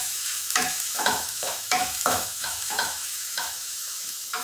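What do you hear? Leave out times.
Wooden spatula stirring and scraping onions and spice powders around a nonstick wok in quick repeated strokes, over the sizzle of the masala frying in oil.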